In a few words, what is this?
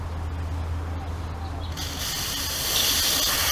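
aerosol spray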